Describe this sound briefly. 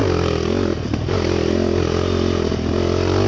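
Off-road racing engine revving hard and rising and falling in pitch as it is ridden through the course, with brief drops as the throttle closes, and some clatter over the rough ground.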